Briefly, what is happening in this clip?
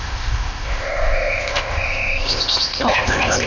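Domestic geese honking.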